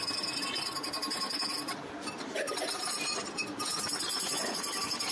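Metal spoon stirring a red drink in a glass jar, clinking and scraping against the glass in a run of short, sharp clicks.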